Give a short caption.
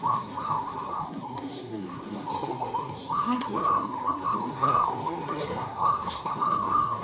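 Several caged zebra doves (perkutut) cooing at once, their short arching coos repeating and overlapping without a break.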